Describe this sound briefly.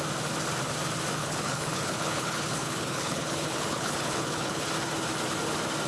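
Claas Tucano 420 combine harvester running steadily while cutting and threshing wheat, a constant low engine and machinery drone.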